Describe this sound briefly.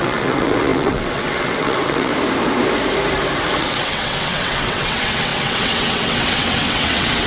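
Automatic car wash heard from inside the car's cabin: spinning brushes scrubbing over the windscreen and body, with water spraying onto the glass, making a steady rushing noise.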